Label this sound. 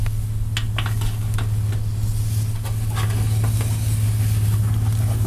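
charcoal grill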